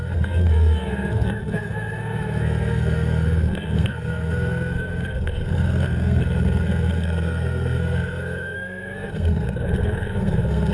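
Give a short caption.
BMW R 1150 GS's boxer twin engine running under way, heard close up, its revs rising and falling repeatedly.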